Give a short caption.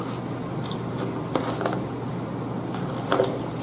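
A person chewing crinkle-cut French fries: soft, scattered mouth clicks and smacks, a few a little louder, over a faint steady hum.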